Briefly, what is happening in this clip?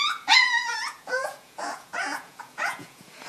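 Three-week-old Belgian Malinois–Groenendael cross puppy whimpering.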